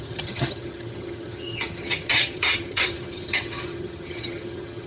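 Cutlery clinking against plates and a bowl as toppings are spooned onto a kumpir baked potato: a run of light, sharp clicks between about two and three and a half seconds in, over a steady low hum.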